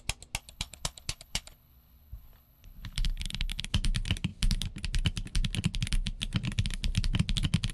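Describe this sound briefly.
Typing on the stock Kit Adam R2, a Lego-brick mechanical keyboard with S² linear switches and white/grey OEM-profile double-shot PBT keycaps.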